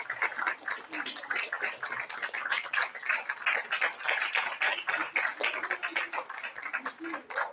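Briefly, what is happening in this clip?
Audience applauding.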